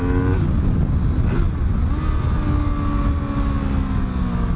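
Honda VFR 800's 90° V4 engine under way: the revs climb, then drop sharply about half a second in, and the engine runs on at a steadier, slowly falling pitch. Heavy wind rumble on the microphone underneath.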